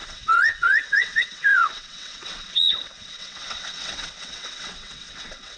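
A herder's whistling to drive sheep and goats: four quick rising whistles about half a second in, a falling one right after, then a single short, high whistle about three seconds in.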